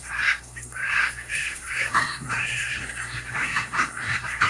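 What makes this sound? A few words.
duck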